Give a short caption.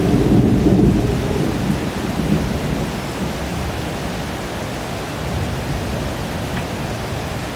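Steady heavy rain falling.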